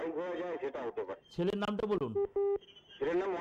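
Speech heard over a telephone line, broken about two and a half seconds in by a brief steady telephone beep.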